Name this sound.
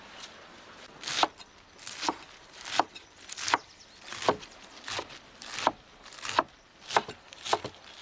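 knife chopping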